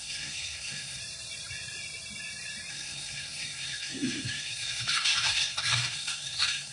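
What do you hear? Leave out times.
John Deere S780 combine harvester running at a distance, heard as a steady hiss, while unloading rice into a truck through its auger.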